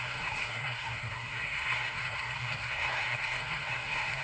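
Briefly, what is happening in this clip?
Mercedes-Benz C250 Coupe driving on a paved road.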